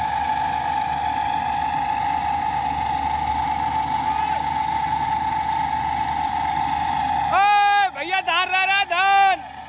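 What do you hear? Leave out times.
Combine harvester engine running steadily with a constant hum.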